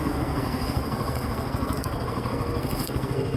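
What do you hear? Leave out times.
Bajaj Pulsar NS200's single-cylinder engine idling steadily for a pollution (emissions) check.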